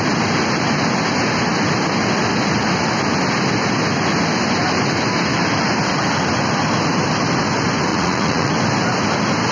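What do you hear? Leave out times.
Yamuna River in flood: a loud, steady rush of torrential, debris-laden water, with no let-up.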